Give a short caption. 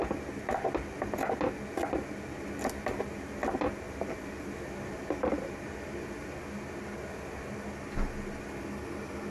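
Kitchen knife chopping fresh coriander on a wooden cutting board.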